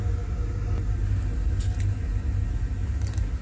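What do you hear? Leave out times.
A steady low rumble with a few faint, brief clicks.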